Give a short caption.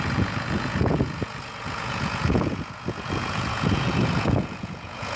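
A John Deere 7800 tractor's six-cylinder diesel engine running as the tractor drives and turns, its level rising and falling unevenly.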